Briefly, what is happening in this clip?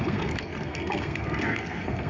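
Glass jars and plastic containers clinking and knocking against each other as they are packed by hand into a scooter's under-seat storage compartment: a handful of sharp clinks spread out, over a steady background noise.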